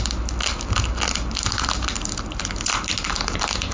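Foil wrapper of a Pokémon trading-card booster pack crinkling and tearing as it is opened by hand: a run of irregular crackles.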